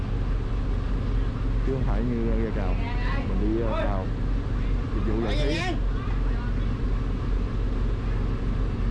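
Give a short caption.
A fishing boat's diesel engine running at a steady low hum, with men's voices calling out over it now and then.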